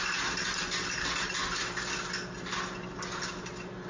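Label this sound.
plastic toy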